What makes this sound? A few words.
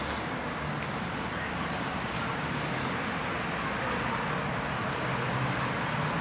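outdoor ambience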